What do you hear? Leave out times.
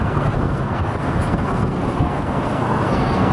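Approaching diesel freight locomotive, heard as a steady low engine hum under a constant wash of outdoor noise.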